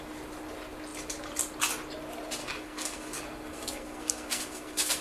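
Close-up eating sounds from people eating with their hands: wet lip smacks, chewing and fingers squishing through rice and food, in short scattered clicks.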